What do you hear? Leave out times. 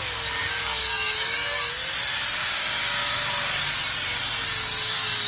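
Electric angle grinder with a red abrasive disc grinding the bead edge of an aluminium scooter rim, smoothing metal pitted by tyre sealant so the new tyre will seal. The motor's hum drops in pitch each time the disc is pressed into the rim and rises again as it eases off, repeatedly, over a steady scraping hiss.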